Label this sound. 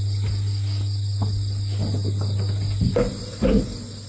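crickets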